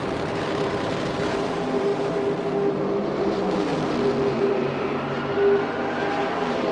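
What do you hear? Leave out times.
Two Funny Cars' supercharged V8 engines running hard down a drag strip on old race-film audio. It is a steady engine drone.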